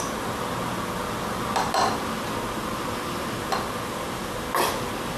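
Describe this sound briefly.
Metal spoon clinking against a stainless steel bowl and a small glass jar as diced melon is spooned into the jar: about a dozen light, irregular clinks.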